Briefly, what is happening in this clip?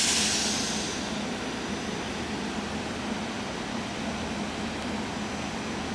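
SEPTA Silverliner IV electric commuter train pulling out of the station.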